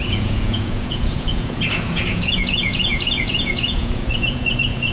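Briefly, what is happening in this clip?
Wild songbirds calling.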